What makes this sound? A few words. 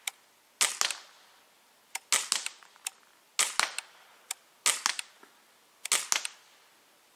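BB gun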